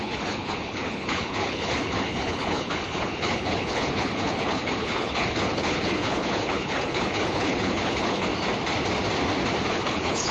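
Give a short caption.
New York City subway trains on an elevated steel line: steady clickety-clack of wheels over the rail joints as one train leaves on the far track, and the clatter grows louder as another train approaches on the near track.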